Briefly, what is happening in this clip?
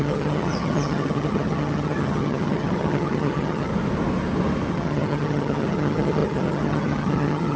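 2000 Bard 3-ton wall-hung heat pump running in heat mode: a steady fan noise over a low compressor hum.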